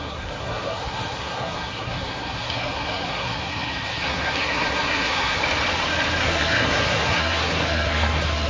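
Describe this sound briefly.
Renault Kerax 320 dCi truck's diesel engine running as the truck drives off.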